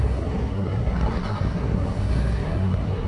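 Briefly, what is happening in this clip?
Aprilia Tuono V4 1100's V4 engine running steadily at low revs while the motorcycle rolls slowly in first gear.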